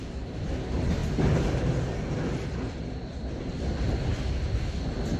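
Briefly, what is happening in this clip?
Tram running, heard from inside the car.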